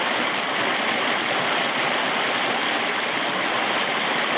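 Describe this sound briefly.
Mountain stream water rushing and splashing over rocks in small cascades, a steady rush.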